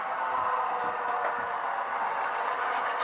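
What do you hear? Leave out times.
HO-scale model Santa Fe F-unit diesel locomotive running along the track, a steady hum and rattle of motor and wheels that grows louder as it comes toward the camera.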